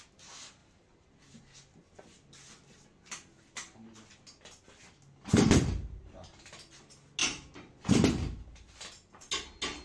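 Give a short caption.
A 400cc two-stroke engine being kick-started again and again.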